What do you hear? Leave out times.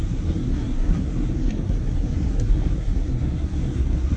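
Scania S520's V8 diesel engine running under load, hauling about 48 tonnes, heard from inside the cab as a deep steady rumble whose pitch drifts up and down as the revs change.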